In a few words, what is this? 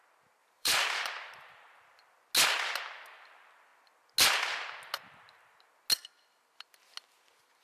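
rifle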